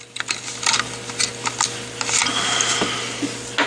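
Sharp plastic clicks and taps from a battery being worked out of a wireless mouse's battery compartment and the plastic mouse body being handled. There are about half a dozen clicks, the loudest near the end.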